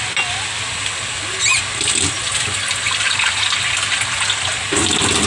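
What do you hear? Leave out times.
Pork cooking in soy sauce and vinegar in a wok, a steady sizzle broken by a few sharp clicks and knocks.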